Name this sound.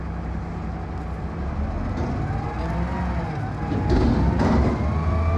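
garbage truck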